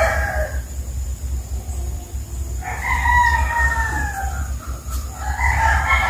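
Roosters crowing, faint: one long crow trails off about half a second in, another comes around two and a half seconds in, and a third starts near the end.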